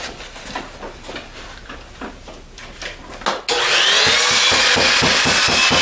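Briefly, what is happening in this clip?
A claw hammer tapping tacks through a new cedar plank on a wooden canoe hull, in light, scattered taps.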